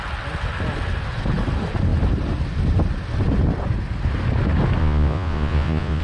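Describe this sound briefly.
Wind buffeting the microphone over the running engine of a small boda boda motorcycle taxi riding along a road.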